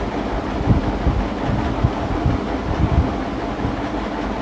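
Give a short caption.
Steady rushing kitchen background noise, with a few soft knocks as cookie dough rounds are set down on a steel baking plate.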